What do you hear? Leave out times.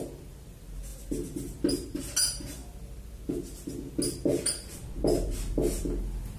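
Whiteboard marker squeaking against the board in a series of short strokes as small squares are drawn, over a faint low hum.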